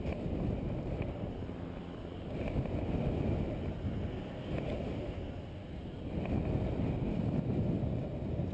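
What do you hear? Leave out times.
BMX bike rolling fast down a start ramp and along a dirt track, its tyres rumbling and wind rushing over the camera microphone on the moving rider. The rumble swells and eases several times as the speed changes.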